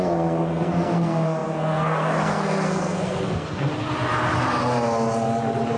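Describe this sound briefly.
A string of cars being driven hard through a corner, passing close one after another. Their engines rev up and down in pitch as they accelerate and change gear, with the sound swelling as each car goes by.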